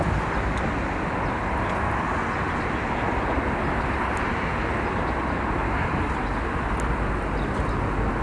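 Steady motor vehicle noise, an even rumble and hiss with no single event standing out.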